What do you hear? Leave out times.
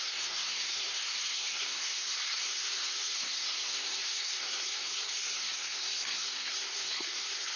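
Ground masala paste of ginger, garlic, mustard and cumin sizzling with onions in hot oil in a steel wok: a steady hiss.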